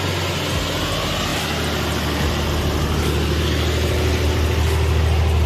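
Engine of a 4WD wagon running at low crawling speed on a muddy track, a steady low hum that grows louder as the vehicle comes past close by.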